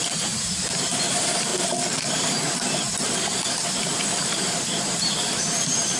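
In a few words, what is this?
pebbles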